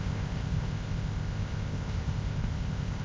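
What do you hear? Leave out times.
A car driving along a road: a steady low rumble of engine and road noise.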